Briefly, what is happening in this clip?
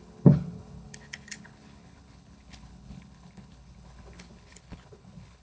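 Yorkshire terrier puppy licking and smacking at wet, mushy puppy food, heard as faint scattered wet clicks and ticks.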